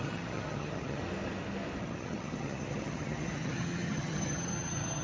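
Street traffic noise as a vintage PCC streetcar rolls past on its rails, with a low engine hum swelling about four seconds in and a thin high squeal near the end.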